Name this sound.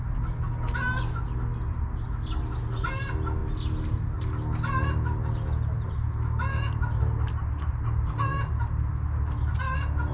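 chicken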